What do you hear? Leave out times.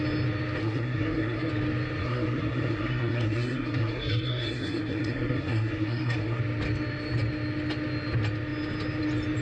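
Cat 615 paddle-wheel scraper working, its diesel engine running steadily under load while the chain-and-flight paddle elevator turns.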